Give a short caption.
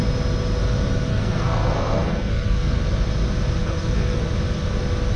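A seaplane's engine and propeller run steadily as it taxis on its floats across the water: a loud, steady drone with a low rumble.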